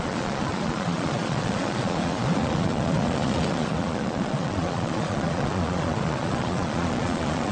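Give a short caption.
Sea surf breaking on a beach.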